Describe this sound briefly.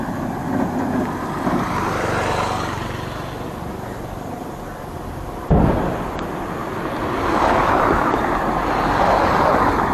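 Car driving on a road: steady road and engine noise that swells and fades.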